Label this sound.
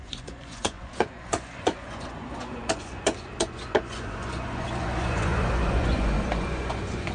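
knife chopping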